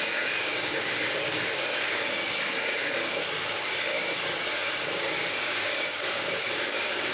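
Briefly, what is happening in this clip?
Electric hand mixer running steadily as its beaters whisk cupcake batter in a plastic bowl, a motor hum with a thin steady whine.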